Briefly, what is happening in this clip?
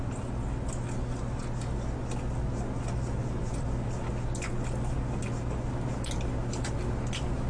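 Close-miked eating sounds of fried chicken being chewed: irregular wet smacks and clicks from the mouth, over a steady low hum.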